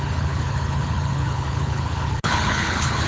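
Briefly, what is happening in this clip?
Jeep Wrangler engines running at a steady low idle.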